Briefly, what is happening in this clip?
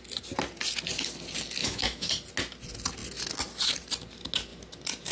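Close handling of a toy glider's thin plastic stick and printed wing: an irregular string of sharp clicks and scrapes as the pieces are pushed and rubbed together.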